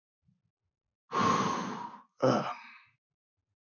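A man sighing heavily: a long breathy exhale, then a shorter voiced one just after it.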